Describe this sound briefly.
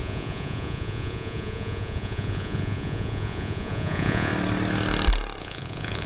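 Sport motorcycles running at freeway speed, heard from one of the bikes in the group, with steady engine hum and rushing noise.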